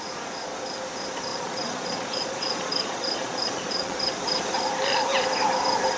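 Insect chirping: a regular, high-pitched chirp repeating about three times a second over a faint steady lower drone.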